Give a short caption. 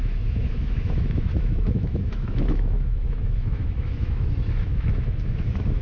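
Wind buffeting the microphone of a camera riding along on a mountain bike down a dirt trail, a steady low rumble, with scattered rattles and knocks from the bike over the bumps.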